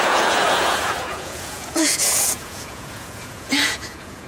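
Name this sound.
audience laughter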